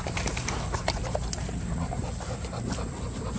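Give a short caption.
Several dogs snuffling and pawing at a hole in dry dirt: faint scattered scrapes and sniffs.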